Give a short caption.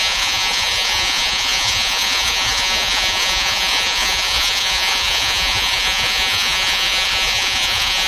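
Sawmill band saw running and cutting lengthwise through a big mahogany log: a steady, unbroken sawing noise with a low, regular pulse from the machine underneath.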